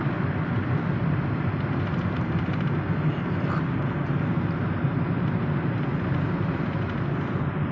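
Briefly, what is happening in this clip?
Steady road and engine noise of a moving car, heard inside its cabin.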